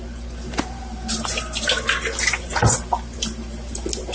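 Hands rubbing and turning a whole raw chicken in a bowl of water, making faint, scattered wet handling sounds, with one sharper knock or splash about two and a half seconds in.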